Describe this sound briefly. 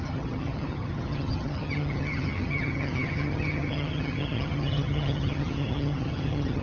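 Steady low rumble of background ambience.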